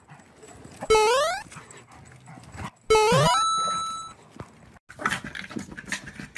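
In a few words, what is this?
dog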